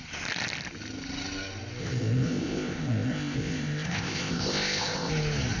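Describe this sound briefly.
Jet ski engine running at speed across waves.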